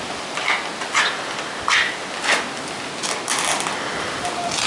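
A few short, light scrapes and taps, scattered about once every half second to a second, from a horse being handled and groomed.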